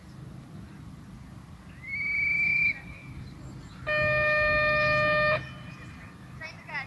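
Two held signal tones. A high one rises and then holds for under a second, about two seconds in. A lower, steady, horn-like tone with overtones follows and lasts about a second and a half. Faint bird calls come near the end.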